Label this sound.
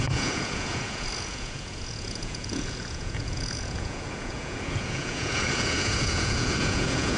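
surf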